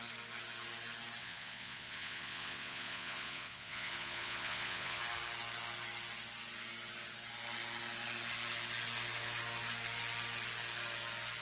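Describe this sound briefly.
Small radio-controlled model helicopter running steadily as it hovers and sets down. A low rotor hum runs under a steady high-pitched whine.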